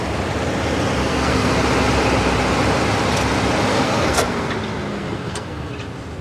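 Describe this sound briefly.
A road vehicle passing by.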